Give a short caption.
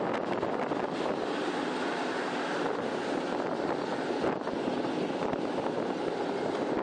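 Steady rush of wind and road noise from a vehicle travelling at speed on an expressway.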